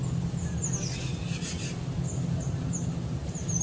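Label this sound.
bird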